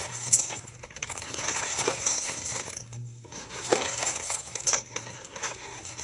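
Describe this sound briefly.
Broken ceramic tile and china shards clinking and rattling against each other as a gloved hand stirs and sifts through them in a plastic tub, with a few short pauses.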